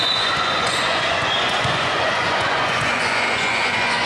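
A volleyball smacked on the serve just at the start, then a few dull thuds of balls being hit and some high squeaks. All of it sits over the steady echoing din of players and spectators in a large gym.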